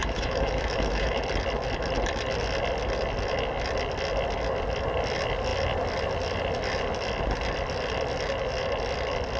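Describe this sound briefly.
A fixed-gear bicycle rolling along a paved bike lane: steady tyre and wind noise.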